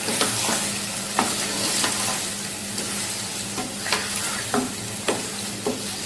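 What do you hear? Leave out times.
Wooden spatula stirring chicken pieces and yogurt in a non-stick kadai, with irregular scrapes and taps against the pan over a steady sizzle. A low steady hum runs underneath.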